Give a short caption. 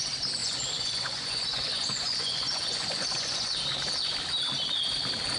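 Outdoor nature ambience: a steady high insect trill throughout.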